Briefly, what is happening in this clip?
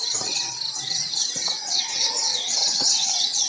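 A chorus of insects, a shrill rapidly pulsing band high in pitch, with scattered bird chirps lower down.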